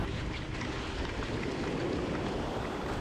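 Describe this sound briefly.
Ocean surf breaking and washing over the shore in steady rushing noise, with wind buffeting the microphone.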